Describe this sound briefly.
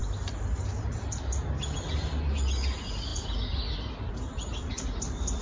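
Small garden birds chirping and twittering faintly, short high calls scattered all through, over a low background rumble.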